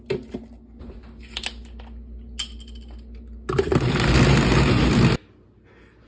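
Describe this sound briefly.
A few clinks and knocks as cooked pasta is tipped from a metal strainer into a plastic blender jar.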